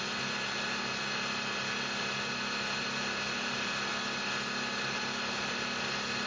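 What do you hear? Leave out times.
Milling machine running steadily while a chamfer mill cuts a chamfer along the edge of a metal part, a continuous machine hum with a steady whine.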